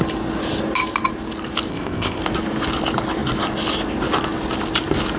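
Close-up eating sounds: chewing and lip smacking with many small wet clicks, and a utensil clinking on a ceramic plate about half a second in.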